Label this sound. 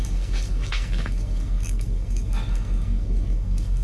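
mechanical hum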